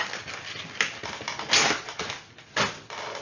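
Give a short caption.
Foil trading-card pack wrappers being torn open and crinkled by hand: an irregular crackling rustle that comes and goes throughout.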